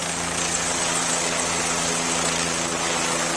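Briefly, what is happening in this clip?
Tampa Police Department helicopter flying overhead.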